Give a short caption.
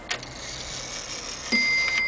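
Franz Hermle platform-escapement wall clock ticking quickly while its gong is struck.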